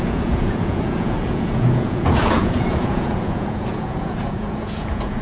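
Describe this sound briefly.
Tram's running rumble fading as it slows to a stop, with a few knocks.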